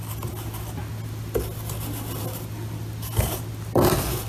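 Miniature figures on round bases being slid and set down on a tabletop game mat: faint rubbing, a light click about one and a half seconds in, a knock a little before the end, then the loudest sound, a short thud, as a figure is put down.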